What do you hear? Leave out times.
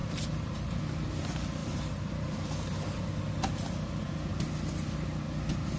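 An electric blower motor running steadily with a low hum, keeping an inflatable water slide inflated.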